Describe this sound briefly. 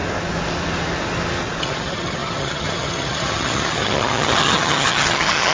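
Aqua Spirit car ferry's engines droning low and steady as the ship comes in to berth.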